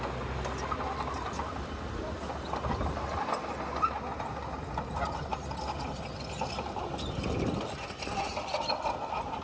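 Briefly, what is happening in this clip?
Crawler bulldozer working: its diesel engine runs steadily, changing pitch with load as it pushes soil, with scattered high squeaks from the tracks.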